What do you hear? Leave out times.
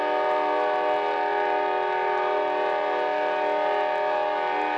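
Norfolk Southern diesel locomotive's air horn sounding a steady multi-note chord without a break, loud and unvarying: the horn that kept blaring for about three hours.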